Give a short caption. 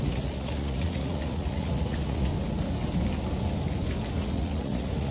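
Freezing rain falling steadily on a patio and yard: an even hiss with scattered light ticks of drops landing.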